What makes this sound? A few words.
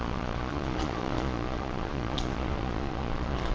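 traffic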